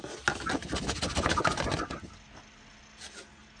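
Rapid scratchy rubbing and scraping on paper for about two seconds, then quieter, with a soft knock near the end.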